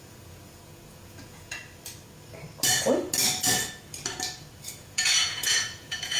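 A metal utensil clinking and scraping against a ceramic bowl and plate. It is quiet at first, then a run of irregular clinks starts about two and a half seconds in.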